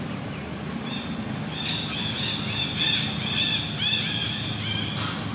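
Baby monkey squealing: a run of short, high-pitched calls about three a second, starting about a second in, over a steady low rumble.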